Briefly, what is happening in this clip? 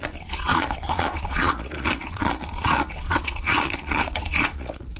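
Kohakutou crystal candy being bitten and chewed close to the microphone: a run of crisp crunches and crackles with wet chewing, pausing briefly now and then.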